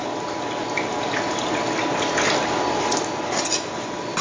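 A hot forged steel spoon quenched in a bucket of water, hissing and bubbling steadily, with a short louder splash near the end.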